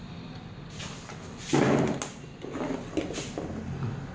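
Handling noise from wiring work: a screwdriver and a wire end scraping and knocking against a timer relay socket's terminal on the mounting board. The loudest knock comes about two seconds in, with lighter ones after it.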